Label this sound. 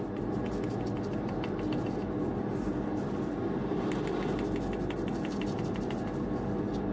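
knife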